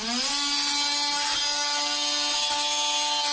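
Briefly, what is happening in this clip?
Cordless drill spinning up with a rising whine.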